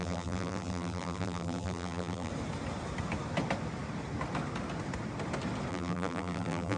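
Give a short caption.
Wheels of a small ride-on railway car rolling along the track: a steady rumble with scattered clicks and clacks.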